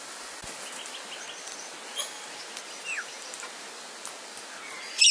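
Bird calls: scattered faint chirps and short whistles, then one loud, harsh, short call near the end.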